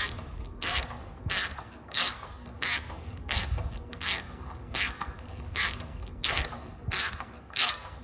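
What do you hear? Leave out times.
A hand screwdriver turning a screw down into wooden floorboards.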